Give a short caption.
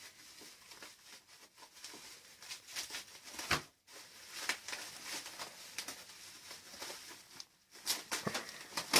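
Thin clear plastic bag crinkling and rustling as hands handle and open it, with scattered sharper crackles and taps.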